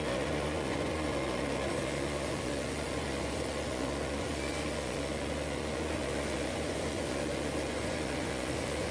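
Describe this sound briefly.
Large sawmill band saw running steadily as a squared timber beam is fed through its blade, a constant low machine drone under the hiss and rasp of the cut.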